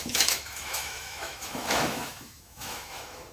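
Four short bursts of rustling and scraping: nitrile-gloved hands handling the edges of a wet acrylic-poured canvas.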